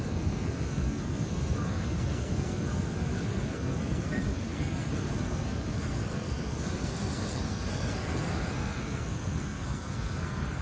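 Ocean surf breaking and washing on a sandy beach, heard as a steady rush, with wind buffeting the microphone.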